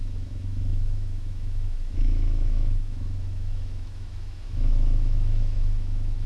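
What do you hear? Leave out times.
Cheetah purring loudly as its head and ear are scratched.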